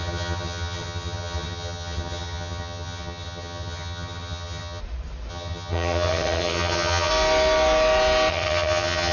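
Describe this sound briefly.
A freight train rolls past with a loud, low rumble.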